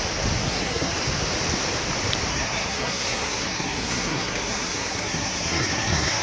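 Wind buffeting the microphone in uneven gusts over a steady wash of sea.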